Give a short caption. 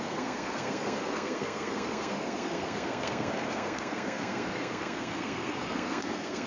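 Steady rush of a small flowing stream, with a few faint clicks.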